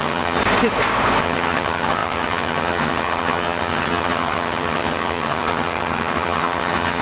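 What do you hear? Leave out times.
HX 210A pneumatic paper drilling machine running steadily.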